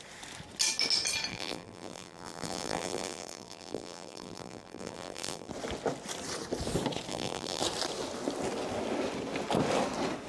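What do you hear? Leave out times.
Large cardboard box being handled and a heavy plastic table top in plastic wrap pulled out of it: scattered knocks and thuds.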